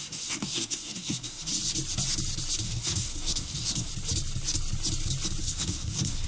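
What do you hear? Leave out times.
Wet-and-dry abrasive paper looped around a Rover 3.5 V8 crankshaft journal, worked rapidly back and forth by hand to polish out marks on the journal.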